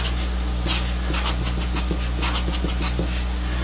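Felt-tip marker writing on paper: a quick, irregular run of short pen strokes, over a steady low electrical hum.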